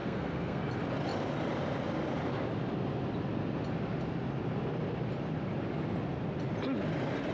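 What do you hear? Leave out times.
Busy city street traffic.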